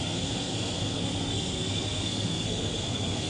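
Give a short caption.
F/A-18's twin jet engines and rushing airflow heard from inside the cockpit in steady flight, a constant noise with a steady high whine over it.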